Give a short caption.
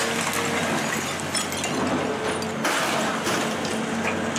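Caterpillar tracked excavator's diesel engine running steadily while its bucket scoops and dumps demolition debris: splintered wood and rubble crunching, cracking and clattering, with a few sharp knocks.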